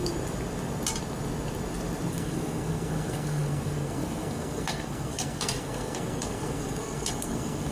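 Battered jackfruit pieces deep-frying in hot oil in an aluminium wok, a steady sizzle, with a few sharp clicks of the metal spatula against the pan, once early and several more past the middle.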